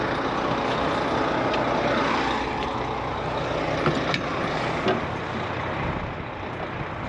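Combine harvester's diesel engine running at a steady drone, with a few sharp clicks.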